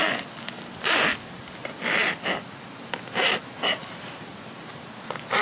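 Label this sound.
file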